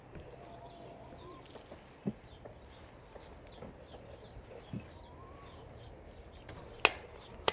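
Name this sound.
cutting board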